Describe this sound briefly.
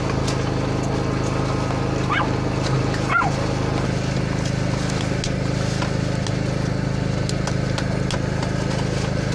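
A steady low motor hum.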